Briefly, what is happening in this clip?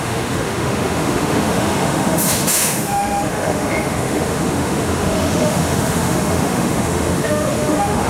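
JR West 227 series 'Red Wing' electric train pulling into the platform and rolling past at slowing speed, its wheels and motors making a steady rumble with faint whines.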